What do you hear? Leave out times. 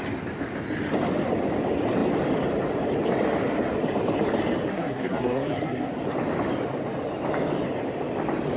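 Double-stack intermodal train rolling past.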